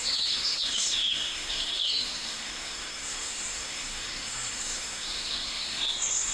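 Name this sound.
animal calls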